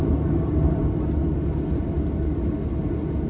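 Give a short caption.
Cabin noise of a Boeing 737-900ER taxiing: a steady low rumble from its CFM56-7B engines and the rolling airframe.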